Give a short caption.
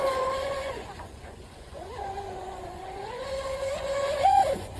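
Brushless electric motor of a 19-inch RC water bobber speedboat with a 4,000 kV motor, whining as it runs on the water, its pitch and loudness rising and falling again and again as the throttle and distance change over several passes.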